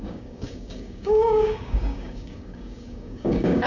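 A woman's voice: one short wordless vocal sound, held for about half a second a little over a second in, then indistinct voice sounds near the end.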